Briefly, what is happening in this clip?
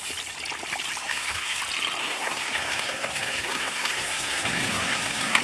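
Deep-frying sizzle.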